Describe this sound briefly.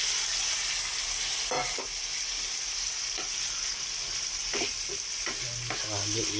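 Hot oil sizzling in a frying pan as pig's blood hits crispy fried pork pieces.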